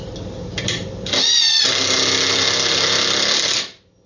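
Ridgid cordless impact driver on its medium-speed setting driving a deck screw into wood. The motor winds up in a rising whine, then hammers rapidly for about two seconds and cuts off suddenly.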